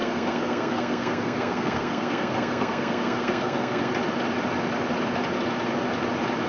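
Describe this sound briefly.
Microwave oven running: a steady low hum over an even rush of noise.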